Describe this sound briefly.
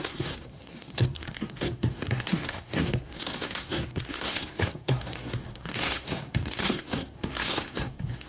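Slime being worked by hand: first a soft, steady crackle as fingers press into foamy slime in a tub.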